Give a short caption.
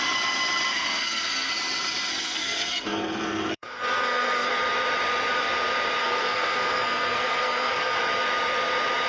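Small bench band saw running and cutting through a PVC pipe fitting. After a brief break, a motor runs steadily with a thin whine.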